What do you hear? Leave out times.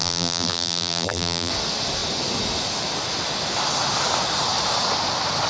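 Steady high-pitched chorus of insects in grassland.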